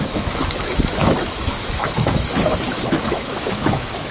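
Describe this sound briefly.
Water lapping and slapping against a small boat's hull, with light wind on the microphone and scattered faint, irregular knocks.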